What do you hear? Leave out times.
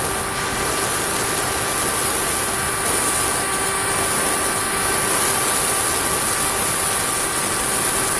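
Firstar 2000 FPV model plane's electric motor and propeller running at a steady cruise, heard from its onboard camera: an even whine of several fixed tones over a constant rushing of air.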